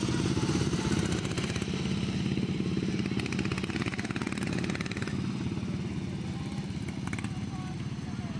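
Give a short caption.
Several modified flathead kart engines racing around a dirt oval, a steady mix of engine notes that drifts up and down in pitch as the karts circle.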